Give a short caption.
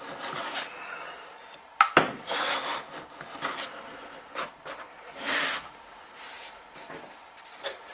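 Metal bench plane taking repeated shavings off a wooden joint as it is cleaned up, each stroke a rasping hiss of blade on wood. A few sharp knocks fall between the runs of strokes.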